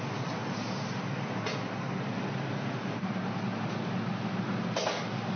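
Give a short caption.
Steady noisy roar of a restaurant kitchen's grill and its extraction.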